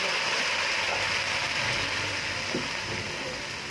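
Sweet corn, broccoli and carrots sizzling in a hot metal wok during a stir-fry: a steady frying hiss that slowly fades.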